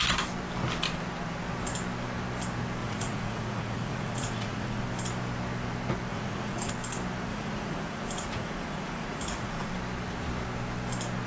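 Computer keyboard keys pressed one at a time as text is typed in, scattered single clicks about a second apart, over a steady low electrical hum.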